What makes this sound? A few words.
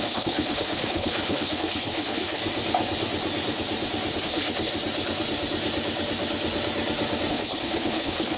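electric motor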